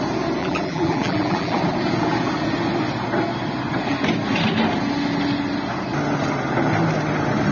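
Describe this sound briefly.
Heavy diesel construction machinery running steadily, with a continuous engine drone: an excavator and a road roller working, with tipper trucks nearby.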